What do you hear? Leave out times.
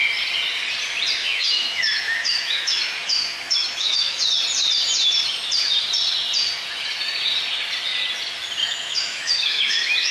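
Wild birds calling in a chorus.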